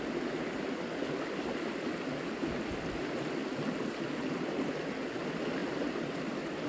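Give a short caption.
A river flowing: a steady, unbroken rush of water.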